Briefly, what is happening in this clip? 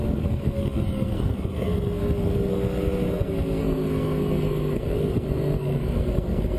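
2009 Yamaha YZF-R1's crossplane inline-four engine at track speed, heard from the bike itself, its pitch rising and falling with throttle and gear changes through the corners, over a steady rush of wind noise.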